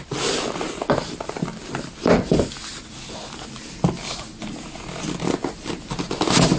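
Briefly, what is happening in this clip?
White Puma Ralph Sampson Lo sneakers being pulled off and set down on a wooden floor: scuffing and rubbing of shoe against sock and floor.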